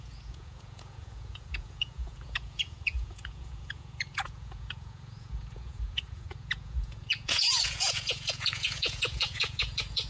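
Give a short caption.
An animal calling.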